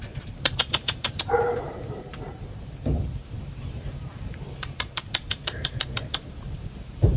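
A litter of kittens at bowls of dry cat food: two runs of rapid clicking, a short kitten meow about one and a half seconds in, and a couple of dull thumps.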